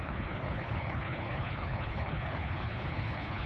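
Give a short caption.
Jet engine noise from a Boeing 747-400 freighter's four engines during its landing rollout.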